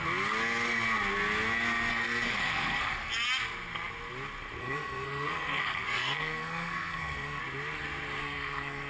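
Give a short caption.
Snowmobile engine running under throttle, its pitch rising and falling in repeated revving surges as the rider speeds up and eases off, over the hiss of the track in the snow.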